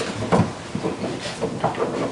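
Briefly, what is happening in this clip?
Puppies playing and scrambling about on a rug and tile floor: irregular scuffling with sharp clicks and small knocks.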